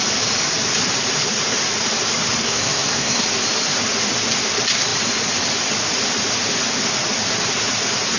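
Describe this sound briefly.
Steady outdoor hiss, even and high-pitched, with three short sharp clicks.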